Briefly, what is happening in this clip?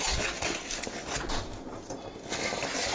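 Kitchen handling sounds of fetching an egg and setting it down on a tiled counter: scattered light clicks and knocks.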